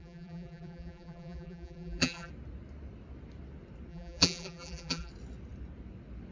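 Metal spoon clinking against a glass serving bowl of curry, three sharp clinks, the second the loudest.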